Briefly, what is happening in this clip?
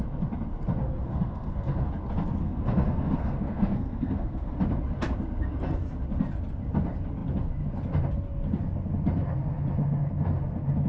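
Passenger train running, heard from inside the carriage: a steady low rumble of wheels on rails with constant fine rattling and clicking.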